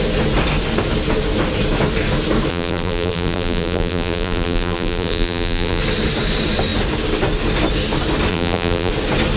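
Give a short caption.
Running noise in the cab of steam locomotive No. 25 under way: a steady rumble with constant clatter and rattle from the engine and its wheels on the rails.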